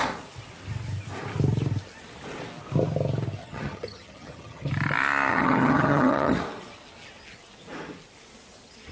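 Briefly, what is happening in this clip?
Cape buffalo cow bellowing in distress as lions drag her down.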